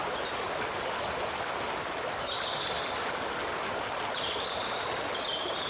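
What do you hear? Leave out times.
Steady rush of flowing shallow water, with short high chirps now and then.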